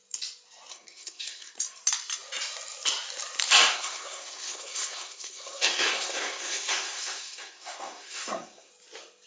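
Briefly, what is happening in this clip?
Clear plastic shrink-wrap crinkling and rustling in irregular bursts as it is pulled off a cardboard phone box and handled.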